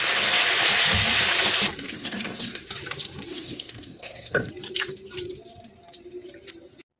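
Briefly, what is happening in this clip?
Food frying in hot oil in a steel wok.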